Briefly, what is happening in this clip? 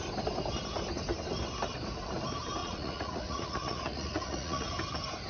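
Three-cylinder Shay geared steam locomotive moving slowly, with a soft hiss of steam and light, irregular clicking and clanking from its running gear.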